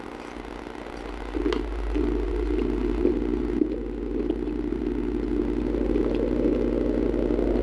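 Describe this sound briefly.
Steady low mechanical hum with a few faint clicks.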